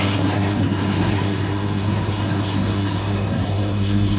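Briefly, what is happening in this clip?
Diesel engine of compact construction equipment running steadily, with stretches of louder hissing noise coming and going over it.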